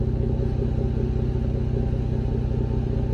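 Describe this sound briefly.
Toyota FJ Cruiser's 4.0-litre V6 idling through a custom aftermarket exhaust.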